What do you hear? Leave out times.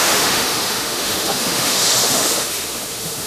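Small surf breaking and washing up a sandy beach.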